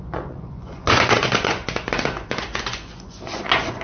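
Tarot cards being shuffled by hand: a rapid flutter of card edges for about two seconds, starting about a second in, then a shorter burst near the end.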